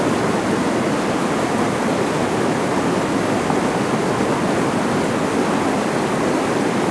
the sound of rushing rapids in a medium-size river
ambience, ambient, birds, field-recording, nature, rapids, river, stream, water